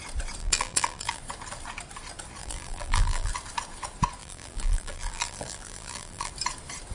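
Wire whisk stirring a dry spice rub in a stainless steel bowl: steady scraping with many quick, irregular clicks of the wires against the metal.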